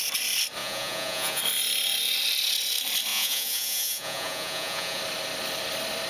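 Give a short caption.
Wood lathe running with a steady motor hum.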